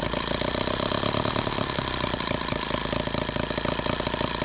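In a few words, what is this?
model engine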